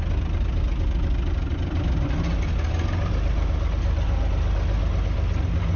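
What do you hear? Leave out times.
Diesel engine of a U445 DT 4x4 tractor, heard from inside the cab.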